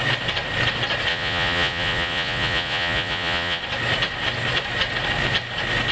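Antique Rockford metal lathe running while its tool takes a facing pass on rusty steel flat bar in the four-jaw chuck: a steady hissing cut with a high whine and fast even ticking. The cut is only skimming rust off the high side of uneven stock.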